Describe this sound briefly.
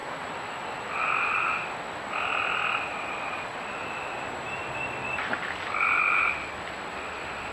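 Frogs calling at a creek.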